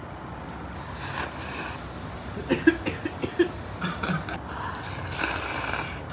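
Two long slurps of instant ramen noodles, with a few quieter mouth sounds between them.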